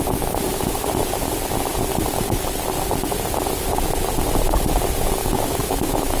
Utena, Lithuania, sound of ice on frozen lake
mics contacted to ice